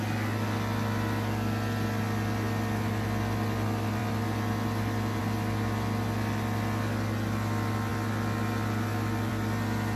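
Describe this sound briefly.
Corded electric dog-grooming clippers running steadily with a low, even hum while trimming the fur on a dog's head and face.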